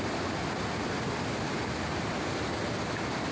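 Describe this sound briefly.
Steady rush of a waterfall and river water pouring into a rocky pool.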